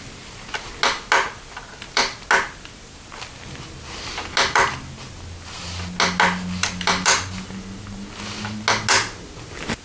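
Push-button switch on a Star Wars logo LED light clicked repeatedly, mostly in quick press-and-release pairs, with a fast run of clicks about nine and a half seconds in.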